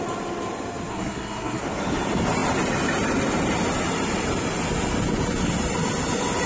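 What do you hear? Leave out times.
Freight train wagons rolling past on the rails: a continuous rumble and clatter of wheels.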